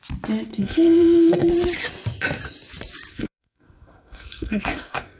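Handling noise from a phone being moved and propped up on a kitchen counter: rubbing and scraping with a steady hum-like tone for about a second, then several sharp knocks as it is set in place, with a brief dropout of all sound in between.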